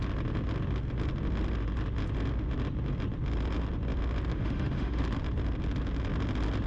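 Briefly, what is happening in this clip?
Steady wind rushing over the microphone of a camera riding on a bicycle, over a continuous low rumble from the tyres rolling on brick paving, with fine rapid patter from the joints between the bricks.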